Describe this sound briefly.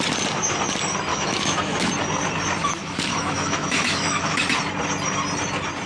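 Re-enactment battle gunfire: scattered blank rifle shots throughout.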